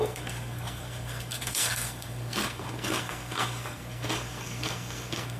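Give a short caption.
Crunching of a Sumi potato chip being bitten and chewed.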